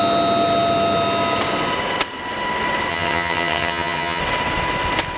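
Helicopter in flight, heard from inside the open cabin: steady turbine and rotor noise with high whining tones. Two sharp snaps cut through it, about two seconds in and again near the end.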